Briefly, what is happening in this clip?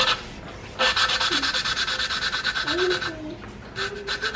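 A valve being hand-lapped into its seat in an aluminium cylinder head: a lapping stick is spun back and forth between the palms, and the valve face grinds against the seat with a rapid, rhythmic rasping.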